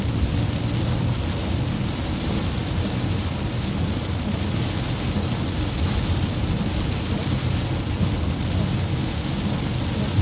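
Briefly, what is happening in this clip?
Heavy rain falling on a car's roof and windshield, heard from inside the cabin, over the low hum of the car driving on a wet road. The rain grows louder.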